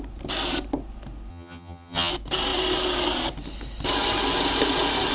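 Cordless drill-driver driving a slotted screw through a steel triangle fastener into wood, running in three bursts: a short one about half a second in, then two longer runs, the last starting about three and a half seconds in.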